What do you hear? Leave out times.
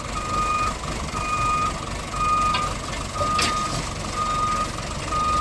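A backup alarm beeps over and over above a loader tractor's running engine.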